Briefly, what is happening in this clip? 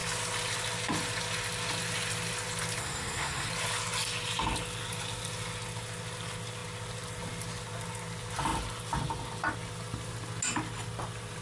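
A few knocks and clatters.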